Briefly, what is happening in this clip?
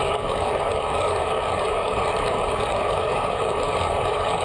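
Steady wind rush and tyre hum from a road bike riding at speed in a group, picked up by a handlebar-mounted GoPro Hero HD. The noise holds unbroken at the same level.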